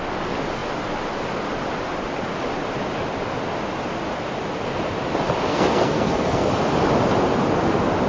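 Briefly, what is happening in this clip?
Ocean surf washing onto a sandy beach.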